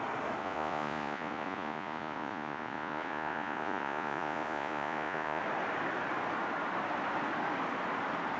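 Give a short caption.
Road traffic going by: a steady wash of engine and tyre noise that swells and eases as vehicles pass.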